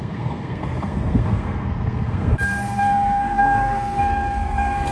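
Low vehicle rumble with wind-like noise. About two and a half seconds in, the sound changes abruptly to a steady high tone with overtones over a continuing low rumble.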